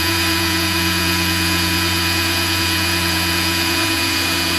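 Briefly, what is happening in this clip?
Cordless drill running steadily at constant speed, spinning a threaded steel rod in a makeshift hand lathe while a lubricated drill bit held in pliers bores a centre hole in the rod's end.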